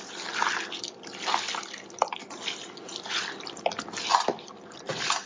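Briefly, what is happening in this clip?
A bare hand squeezing and rubbing raw chicken pieces in a steel bowl, working in a wet spice paste with coconut oil. It makes irregular wet squelching and squishing sounds.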